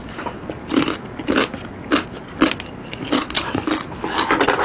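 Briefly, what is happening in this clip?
Close-miked eating sounds: a person chewing a mouthful of beef and noodles from a hot pot.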